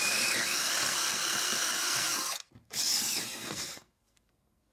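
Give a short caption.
Power drill counterboring screw holes in a timber batten overhead. It goes in several short bursts.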